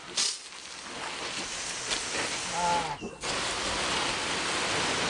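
Water spraying from a pistol-grip garden hose nozzle onto the soil of a raised bed: a steady hiss that stops briefly about three seconds in and then comes back.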